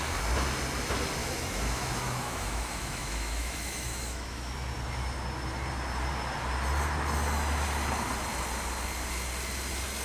leipzig lindenau, bahnhof lindenau, baustelle
baustelle am bahnhof lindenau, baugeräusche, straszenbahn, keine züge.
Leipzig, Deutschland, 5 September 2011, ~23:00